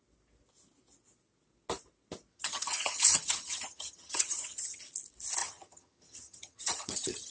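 Plastic packaging and DVD cases being handled and rummaged through, crinkling and rustling in irregular bursts that start about one and a half seconds in.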